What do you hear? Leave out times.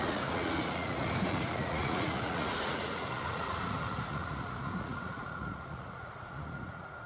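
DB class 445 double-deck electric multiple unit approaching and passing close by at speed.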